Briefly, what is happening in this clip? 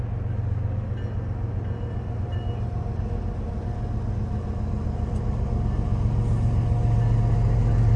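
A train passing close by.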